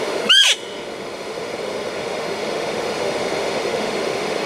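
A cow elk mew: one short, high call that rises and then slides down, about half a second in, the loudest sound here, over a steady rushing background noise.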